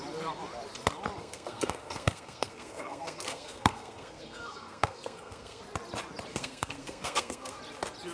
Square Montholon, Rue de Montholon, Paris, France - Paris un 8 mai, une ville sans voiture
H4n + AKG C214